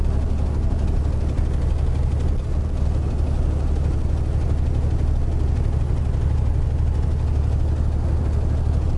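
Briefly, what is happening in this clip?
Semi truck's diesel engine and road noise heard from inside the cab at highway speed, pulling a loaded trailer: a loud, steady low drone.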